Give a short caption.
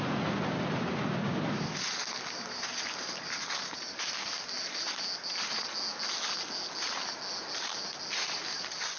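Outdoor ambience.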